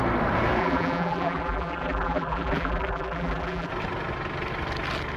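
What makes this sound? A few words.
car engine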